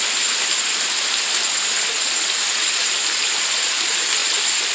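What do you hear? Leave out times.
Mountain stream rushing steadily.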